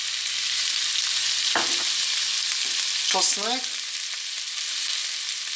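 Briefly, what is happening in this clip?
Pork pieces with diced onion and parsley sizzling in hot oil in a frying pan: a steady frying hiss.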